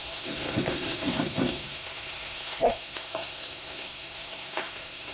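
Pieces of meat sizzling steadily in a frying pan on a gas stove, with a sharp clink about two and a half seconds in and a few lighter clicks.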